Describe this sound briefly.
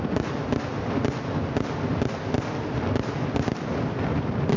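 Daytime fireworks display.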